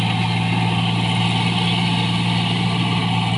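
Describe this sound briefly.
New Holland 1545 combine harvester's diesel engine running steadily under load while harvesting rice, a loud, even low drone with the threshing machinery's noise on top.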